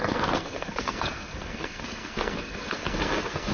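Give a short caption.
Mountain bike rattling over a rough dirt trail, with tyre noise and a steady string of clicks and knocks from the bike.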